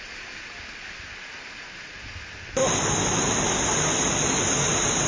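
Rushing whitewater of a swollen mountain river pouring down a rock waterfall chute. It is a steady rush, fairly distant at first, then about two and a half seconds in it jumps to a much louder, closer roar of water.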